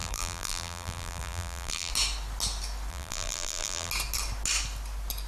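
A metal spoon scraping and knocking against a ceramic bowl as spiced yogurt is scraped out into a wok: irregular sharp clinks, grouped about two seconds in, between three and four seconds in, and near the end.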